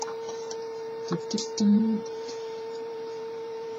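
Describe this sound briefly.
Steady electrical hum.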